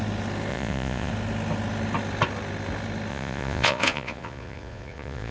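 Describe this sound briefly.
Kobelco mini excavator's diesel engine running steadily while its bucket scrapes and moves gravel and rock.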